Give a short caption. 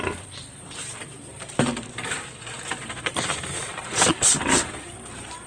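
Footsteps and rustling through dry leaves and yard debris, in irregular bursts.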